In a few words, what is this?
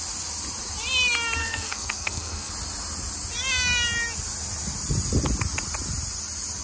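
cat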